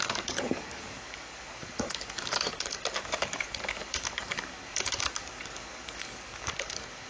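Computer keyboard typing: short runs of keystroke clicks with pauses of a second or so between them, as terminal commands are typed in.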